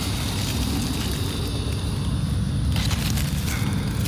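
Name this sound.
leaves rustling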